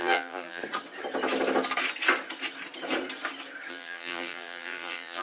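Gritty scraping and small knocks of a trowel and a wooden profile board working wet cement around a cement baluster mould. About half a second in, a short pitched sound rises over the scraping.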